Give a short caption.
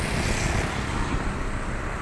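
Road traffic passing: a steady rumble of vehicles, with several swelling past and fading away.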